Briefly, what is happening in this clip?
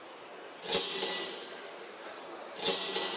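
Radio-controlled touring cars racing on a track: a steady high whine with the hiss of tyres on the surface.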